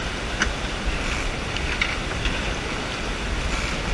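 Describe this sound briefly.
Water rushing along the hull of a Lightning sailboat under sail, with a steady low wind rumble on the microphone and a few brief ticks.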